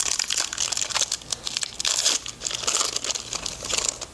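A foil Pokémon card booster pack being torn open and its wrapper crinkled in the hands: a dense run of crackling rustles that stops shortly before the end.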